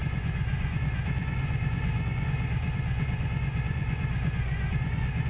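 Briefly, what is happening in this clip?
Low-compression Chevrolet Gen V 454 big-block V8 on a run stand running steadily through open headers, loud and unmuffled.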